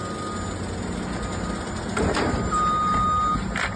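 Low, steady engine rumble of vehicles working at a dump, with a backup alarm beeping on and off. Sharp wooden knocks sound twice about halfway through and once near the end as pallets are moved on the stack.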